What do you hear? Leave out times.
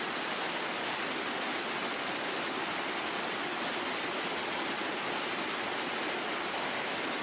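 Flowing water rushing steadily.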